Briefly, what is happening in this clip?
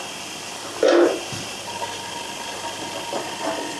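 Small clicks and knocks of parts being handled at the drop-in bobbin area of a Janome computerized sewing machine.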